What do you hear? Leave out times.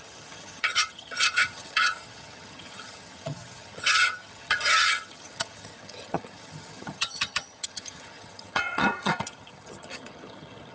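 Red cabbage being grated on a metal box grater.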